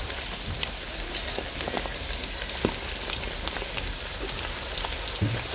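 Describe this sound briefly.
Battered chicken pieces deep-frying in hot oil, a steady sizzle full of fine crackles and pops.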